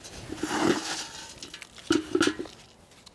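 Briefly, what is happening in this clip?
Potting soil poured from a small tub into a one-gallon plastic nursery pot and pressed down by gloved hands.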